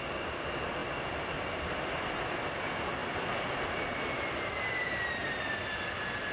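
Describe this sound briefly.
Boeing 767-300 jet engines during the landing rollout.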